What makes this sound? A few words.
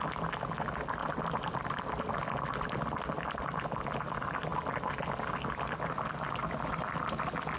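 boiling stew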